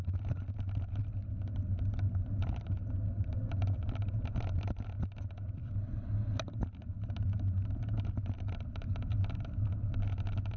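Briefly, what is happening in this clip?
Mountain bike rattling and rumbling over a rough, muddy dirt trail at speed, with wind buffeting the handlebar-mounted camera: a steady low rumble full of small knocks and clicks.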